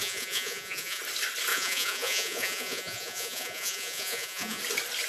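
Bathroom tap running steadily into a sink while cream-covered hands are washed under it.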